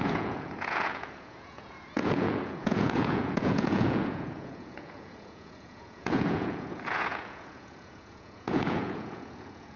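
Aerial firework shells bursting: a sharp bang at the start, a quick cluster of bangs around one and a half to three and a half seconds in, then single bangs around five and a half and eight and a half seconds in, each followed by a rolling rumble that dies away over a second or two.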